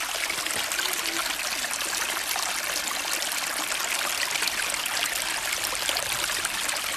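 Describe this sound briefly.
Small woodland brook babbling steadily with a loud, close, splashing rush of water.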